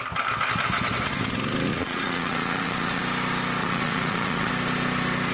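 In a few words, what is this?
generator engine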